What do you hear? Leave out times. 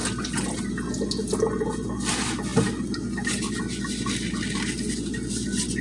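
Dried corn husks rustling and crackling as they are handled and pulled out of a glass dish.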